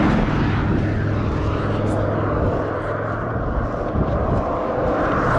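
Cars passing close by on the road, a steady engine drone with tyre noise that eases a little around the middle and builds again near the end.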